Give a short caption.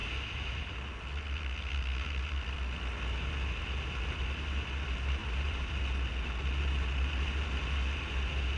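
Wind noise from the airflow of a paraglider in flight buffeting the camera microphone.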